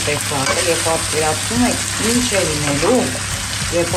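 Potatoes, meat and onions sizzling as they fry in a nonstick pan while they are stirred and turned over, with a single sharp click a little over half a second in.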